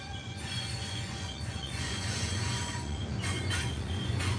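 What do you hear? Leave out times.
Freight train of covered hopper cars rolling past close by: a steady low rumble of wheels on rail.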